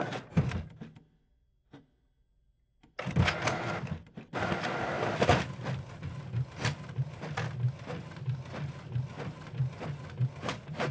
Sound effects > Objects / House appliances
Recording of my printer printing. It could be in an office. It could be at a school. It could be a high-tech sci-fi machine. Up to you! Have fun! Recorded on Zoom H6 and Rode Audio Technica Shotgun Mic.